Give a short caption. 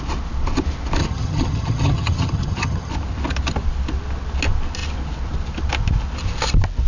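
A No. 2 Phillips screwdriver backing out the two small screws that hold a car's console cup holder, with scattered clicks and light metallic clinks over a steady low rumble of hands handling near the microphone.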